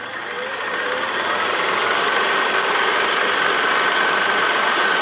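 A small machine running steadily with a fast, even clicking rhythm and a faint high whine, fading in over the first couple of seconds.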